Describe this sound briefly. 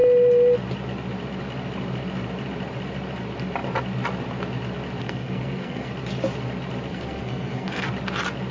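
A high, drawn-out vocal note that rises briefly.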